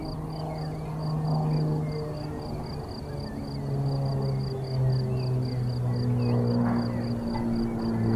Herrlicher Blick in die Große Ebene; Zirpen der Grillen; Motorenlärm eines Kleinflugzeugs
7 May, 15:36